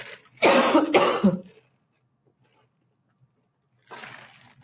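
A woman coughing, two harsh coughs close together about a second in, then a quieter breathy sound near the end.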